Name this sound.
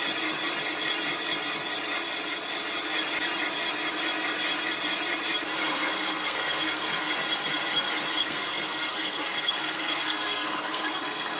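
power tool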